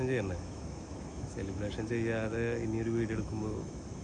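Crickets chirping steadily, a continuous high-pitched trill under a man's voice.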